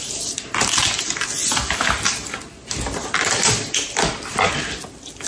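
Hands rubbing oil and seasoning into the skin of a large raw whole salmon: a faint, irregular series of short rubbing noises.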